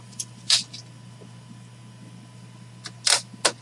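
Rigid plastic trading-card holders clicking as they are handled and set down on a stack of cards: a few short sharp taps, the loudest about three-quarters of a second in, then three more near the end.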